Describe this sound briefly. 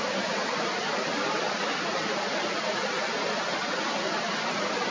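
Steady rush of white-water river rapids churning over rocks, an even hiss-like noise that holds unchanged throughout.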